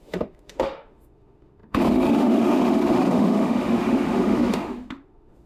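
Electric food processor running for about three seconds, blending chickpeas, roasted squash and garlic into hummus. It starts abruptly about one and a half seconds in and then stops. Before it there are a couple of light clicks as the lid is handled.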